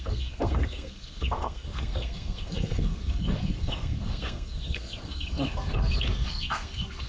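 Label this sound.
chicken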